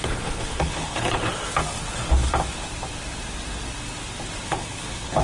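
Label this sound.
heatsink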